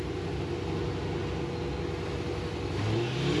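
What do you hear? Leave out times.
Supercharged V8 of a Pontiac GTO running on the move.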